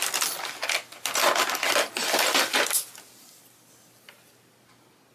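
Clatter of small hard objects, pens and craft tools rattled as one is picked out, stopping about three seconds in; one light tick follows.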